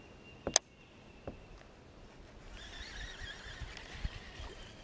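A baitcasting reel being handled while flipping a Texas rig: one sharp click a little under a second in and a fainter one shortly after, then a stretch of faint high chirping.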